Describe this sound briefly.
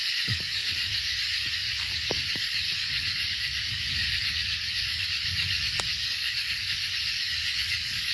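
Steady high-pitched chorus of night insects, an unbroken hiss-like drone.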